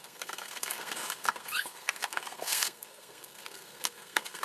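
Scissors cutting through packing tape on a cardboard box: irregular scraping and clicks, with a short rasping tear a little under three seconds in.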